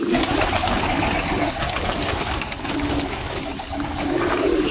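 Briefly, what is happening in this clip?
A flock of domestic pigeons cooing, many low coos overlapping into a continuous chorus.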